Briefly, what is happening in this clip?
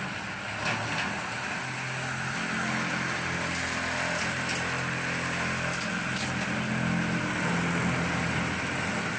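Corded electric sheet-metal shears cutting a ribbed steel roofing panel, the motor running with a loud, harsh, steady cutting noise as a curled strip of metal peels off.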